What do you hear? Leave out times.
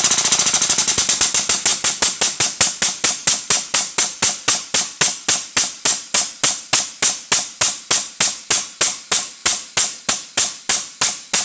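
Air-over-hydraulic pump of an exhaust pipe expander clicking rapidly as it drives the ram to expand a thin-wall exhaust pipe.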